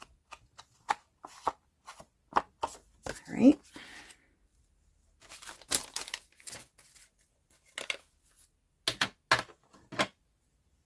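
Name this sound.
ink blending tool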